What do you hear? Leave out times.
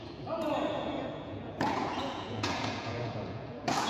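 Frontenis rally: racquets striking the small rubber ball and the ball smacking off the frontón wall and floor in quick, irregular cracks, each echoing in the large walled court. Voices talk underneath.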